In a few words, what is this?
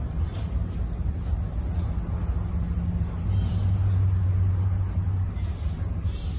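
cricket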